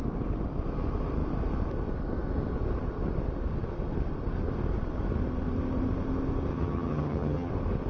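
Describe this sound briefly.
Suzuki V-Strom 250's parallel-twin engine running at a steady cruise, its note drifting slowly up and down, under a heavy, steady rush of wind on the camera microphone.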